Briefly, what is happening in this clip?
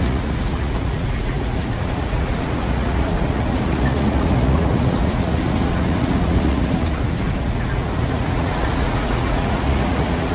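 Ocean waves washing in a steady rush of surf.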